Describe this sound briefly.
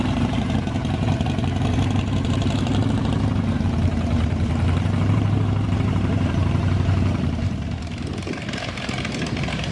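Old hot rod and custom car engines running low and steady as the cars roll slowly past.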